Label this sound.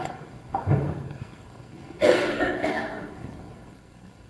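cough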